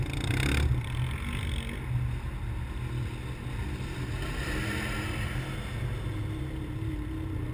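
Silent for a moment, then a steady low rumble of distant ATV and SUV engines mixed with wind, muffled as heard by a camera mounted on a vehicle's hood.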